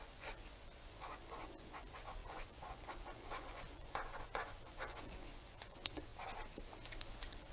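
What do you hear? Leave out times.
Felt-tip marker writing on a paper sticky note: a run of short, irregular scratching strokes.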